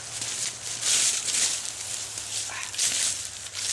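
Rustling and crunching in dry forest leaf litter and brush as a person moves and handles a wooden stick, with a sharp crack about three seconds in.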